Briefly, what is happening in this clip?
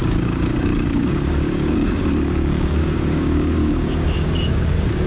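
Dirt bike engine running steadily as it is ridden, with the revs rising several times as the throttle opens.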